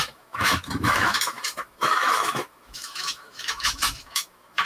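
Hands handling paper and small game pieces on a tabletop: several short rustling scrapes about half a second long, with a few light clicks between them.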